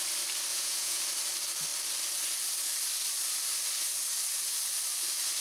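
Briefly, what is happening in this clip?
Sliced onion, garlic and diced tomato sizzling steadily in oil in a stainless steel frying pan, with a few light clicks as a spatula stirs them.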